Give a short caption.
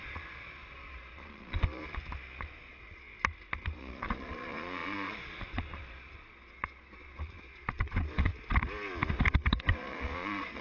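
On-board sound of a dirt bike engine revving on a motocross lap, its pitch climbing and dropping again and again as the rider accelerates and backs off, over a low wind rumble on the microphone, with scattered sharp knocks from the bumps.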